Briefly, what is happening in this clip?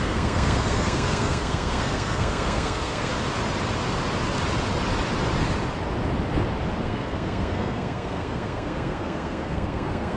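Ocean surf breaking and washing over the rocks below a sea cliff: a steady rushing wash of waves, mixed with wind on the microphone.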